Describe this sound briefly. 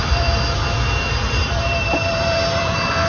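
A vacuum cleaner motor running steadily: an even rushing noise with a constant high whine.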